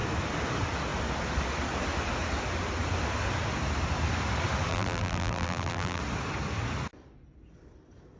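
Heavy rain falling steadily during a thunderstorm, a dense even hiss with a low rumble beneath it. About seven seconds in, it cuts off abruptly to quiet room tone.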